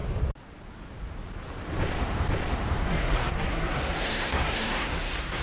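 Recorded ocean surf: a steady rushing wash of waves. It drops away abruptly just under half a second in, then swells back up from about one and a half seconds in and stays loud.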